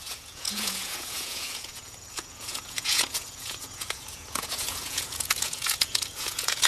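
Corn plants rustling and crackling, with repeated short sharp snaps and cracks, as ears of corn are broken off the stalks by hand.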